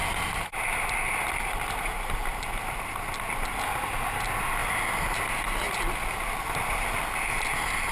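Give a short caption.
Steady wind and road noise from a Mongoose bicycle being ridden on asphalt, heard through a bike-mounted GoPro.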